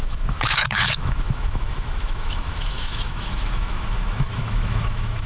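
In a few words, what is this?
climbing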